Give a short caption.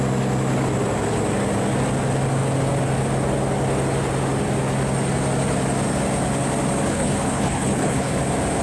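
Diesel engine of a sand-laden steel barge running steadily at an even note.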